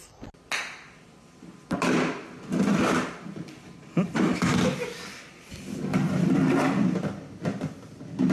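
Hollow plastic knocks, rattling and scraping from a golf putting mat's cup and ball-return tray as a cat paws into the hole. The clatter comes in irregular spells, starting about one and a half seconds in.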